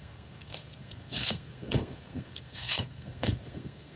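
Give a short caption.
Pokémon trading cards handled and flipped through by hand, card sliding and snapping against card in irregular sharp clicks.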